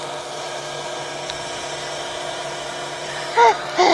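A steady motor hum with a faint whine above it, unchanging throughout; a person's voice cuts in briefly near the end.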